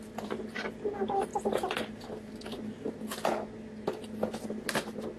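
Fingernails picking and scratching at packing tape on a cardboard box: scattered small clicks and rustles, with a sharper tick about three and a half seconds in.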